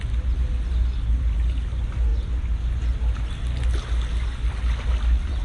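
Water rushing and splashing past the hull of a moving boat, over a steady low rumble.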